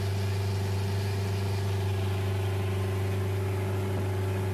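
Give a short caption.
Boat engine running steadily at a constant pitch while under way.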